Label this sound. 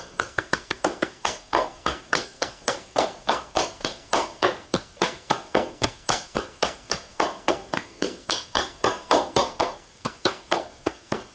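hands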